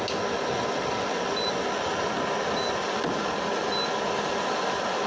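Oxy torch hissing steadily as its flame heats a steel bolt seized into the aluminium engine by bimetallic corrosion, to free it off. Three short high beeps about a second apart come from the infrared thermometer, and a sharp click sounds a little after halfway.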